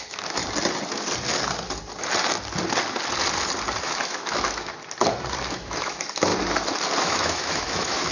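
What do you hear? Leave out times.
Crumpled brown kraft packing paper crinkling and rustling as hands dig through it inside a cardboard box.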